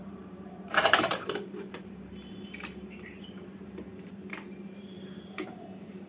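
Pressure cooker lid being fitted and closed: a loud metal scrape and clatter about a second in, then several sharp metal clicks as the lid and handle are set. A steady low hum runs underneath.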